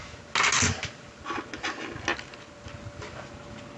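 Loose plastic building bricks being sorted by hand on a table: one short clatter about half a second in, then a few light, scattered clicks as single pieces are picked up and set down.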